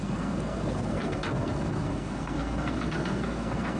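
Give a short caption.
Diesel engine of a JCB 3DX backhoe loader running and working.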